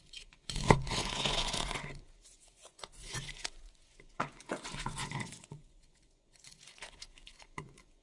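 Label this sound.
velcro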